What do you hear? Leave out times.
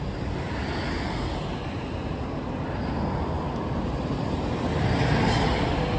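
Road traffic: cars, taxis and trucks driving past one after another, the engine and tyre noise swelling each time a vehicle passes close.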